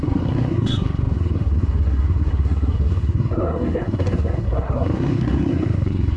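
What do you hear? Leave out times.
Dirt bike engine running.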